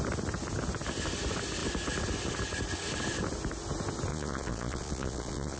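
Bench grinder running with the steel handle bracket of an old hand drill pressed against its spinning wheel: a dense, scratchy grinding noise over the motor's hum.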